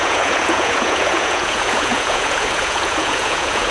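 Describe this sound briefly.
Rushing river water, with short animal calls repeated over it several times and a steady high-pitched drone.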